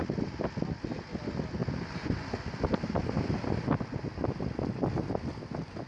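Wind buffeting the microphone from a moving vehicle: an irregular low rumble with gusty thumps that eases a little near the end.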